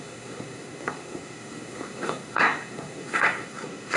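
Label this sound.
wooden puzzle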